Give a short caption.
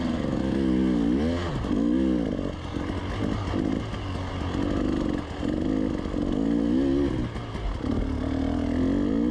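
Enduro dirt bike engine heard from the rider's helmet, revving up and dropping back again and again as the rider accelerates, shifts and slows over rough track.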